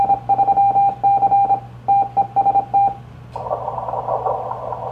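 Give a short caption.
Morse code sidetone of a Yaesu FT-1000MP transceiver sending CQ in CW on the 40 m band, a single pitch keyed on and off in three runs. Between the runs comes the hiss of the band through the receiver's narrow CW filter while the operator listens for replies.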